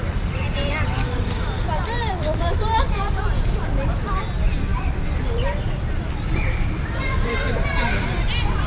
重慶公園, Banqiao Dist., New Taipei City - Walking through the park
Walking through the park, Traffic sound, Child, sound of the birds